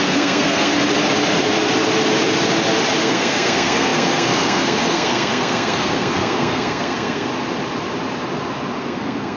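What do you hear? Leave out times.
Rubber-tyred NS-93 metro train pulling out of the station.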